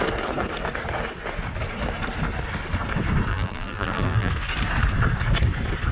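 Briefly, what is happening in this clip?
Mountain bike riding over rocky dirt singletrack: tyres crunching on loose gravel and stones, with frequent knocks and rattles from the bike, over a steady low rumble of wind on the microphone.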